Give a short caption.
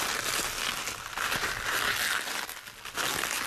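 Plastic packaging and bubble wrap crinkling and rustling as it is handled and pulled apart while a box is unpacked, with many sharp crackles and a few short pauses.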